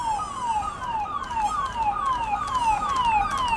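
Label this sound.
siren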